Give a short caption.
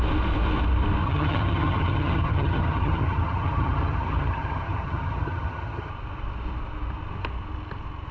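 Motorcycle under way: a steady engine note over a heavy low rumble.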